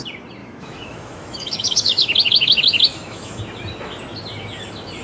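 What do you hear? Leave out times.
Songbirds chirping and calling over a low background hum.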